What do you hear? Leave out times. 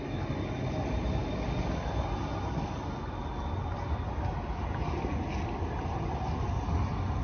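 A tram passing close by on a wet street amid steady traffic noise.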